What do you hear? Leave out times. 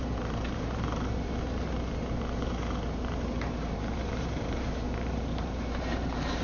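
Domestic orange tabby cat purring steadily as it is stroked, a low continuous rumble. A few faint clicks come through now and then.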